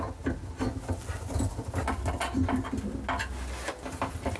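Screws being hand-driven into a kitchen carousel's metal top mounting disc: a run of irregular small clicks and scraping from the screwdriver, screws and disc.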